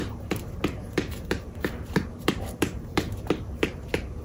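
Fists punching a fight reflex ball, a ball on an elastic cord fixed to a headband, in a steady non-stop drill of about three sharp hits a second. The pattern is a double punch with the lead hand, then a double with the rear hand.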